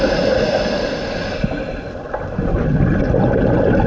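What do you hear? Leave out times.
Scuba diver breathing through a regulator underwater.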